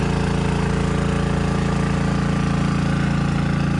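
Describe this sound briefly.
Small engine of a portable drum-mounted asphalt sealer sprayer running steadily at one speed, driving the pump that sprays sealant through the hose.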